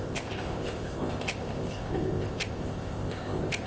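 Popcorn being chewed, quiet, with a few short crisp crunches about a second apart.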